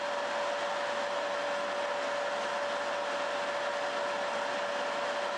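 Metal lathe running at a steady speed with a constant whine, while a cutting tool bores out the drilled hole in the end of a steel rifle barrel to rough out the chamber.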